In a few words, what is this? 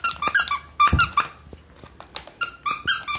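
squeaky toy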